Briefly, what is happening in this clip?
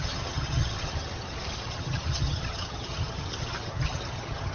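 Small waves lapping and washing against shoreline rocks, with irregular low gusts of wind on the microphone.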